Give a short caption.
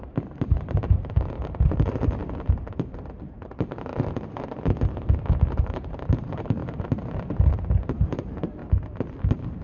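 Aerial fireworks display going off in a continuous barrage of overlapping bangs and heavy low booms from bursting shells.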